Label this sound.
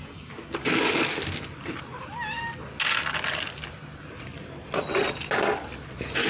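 cat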